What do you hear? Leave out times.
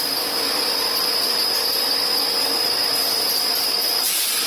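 High-speed CNC wire flattening machine running, its drive and flattening rolls giving a steady high whine over a lower steady hum and noise.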